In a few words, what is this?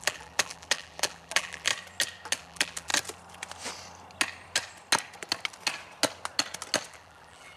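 axe chopping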